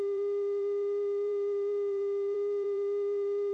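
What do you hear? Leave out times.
Steady 420 Hz television test tone accompanying the EIA color bars after a station's sign-off. A single brief click.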